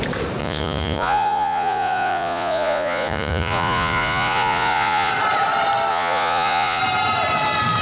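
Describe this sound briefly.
Fencing bout with footwork on the piste.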